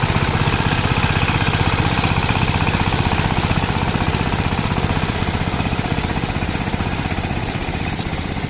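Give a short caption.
Two-wheel power tiller's single-cylinder diesel engine chugging steadily as the tiller works through a flooded rice paddy.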